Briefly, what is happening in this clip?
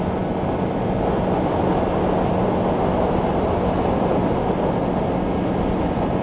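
Polaris two-stroke snowmobile engine running at a steady cruising speed along the trail, a loud even drone with track and rushing-air noise.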